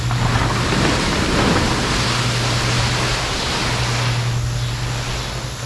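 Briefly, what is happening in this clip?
Black plastic tarp being pulled off a garden bed and dragged across grass.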